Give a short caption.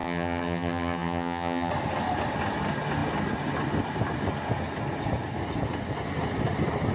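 Crawler bulldozer working, its diesel engine running steadily under load and its steel tracks clanking without a break.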